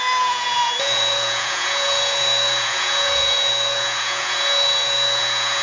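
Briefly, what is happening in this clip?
RYOBI MTR-42 trim router running as it routs a slot along a board, its motor whine sagging and recovering in pitch again and again as the bit cuts.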